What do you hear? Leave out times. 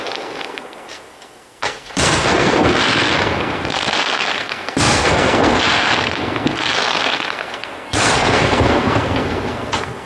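Aerial firework shells bursting one after another.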